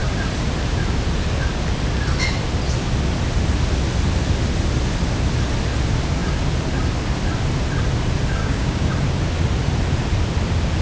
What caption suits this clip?
Soundscapes > Nature
Atmos Australian Bush Single bird call Zoom H1n